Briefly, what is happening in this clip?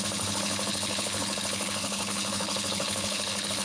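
Small belt-driven watchmaker's lathe and its electric motor running steadily with a hum.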